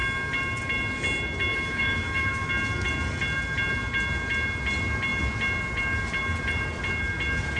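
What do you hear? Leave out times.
Freight train rumbling along.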